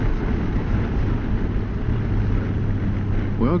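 Honda Gold Wing flat-six engine running steadily at cruising speed, with a low, even hum under road and wind noise rushing over the microphone.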